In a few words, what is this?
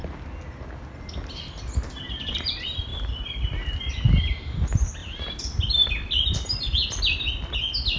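bird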